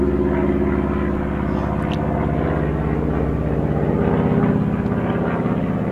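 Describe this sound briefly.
A falling whoosh.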